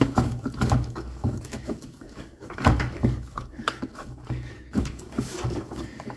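Irregular knocks, clicks and scrapes of a 40-year-old plastic heater box being rocked and pulled by hand to free it from the firewall and the heater-pipe grommets.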